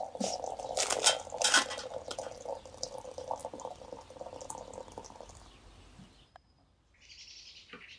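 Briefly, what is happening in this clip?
Crinkling and rustling handling noises.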